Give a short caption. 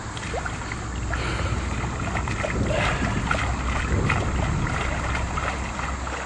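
Light water splashing and lapping at the water's edge.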